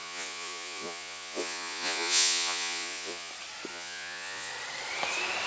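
Footsteps on a brick cobblestone path, a little under two steps a second, over a faint steady hiss, with a brief rush of noise about one and a half seconds in. Over the last couple of seconds a thin whine rises in pitch and then holds steady.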